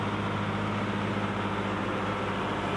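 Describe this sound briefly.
John Deere 3650 tractor's diesel engine working hard under the load of a plough.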